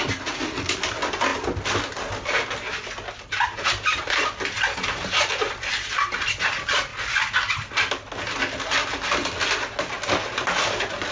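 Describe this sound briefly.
Latex modelling balloons squeaking and rubbing against each other as they are twisted into small bubbles and wrapped together, with irregular squeaks and creaks, some sharper than others.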